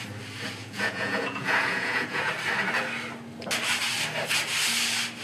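A long hand plane shaving the edge of a white oak slat in long hissing strokes, two of them strongest, with a short break between them about three seconds in.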